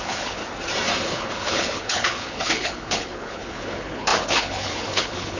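Roasting chestnuts tumbling and rattling in a stainless-steel roasting tray as a metal shovel stirs them, with irregular sharp knocks and scrapes of metal on metal.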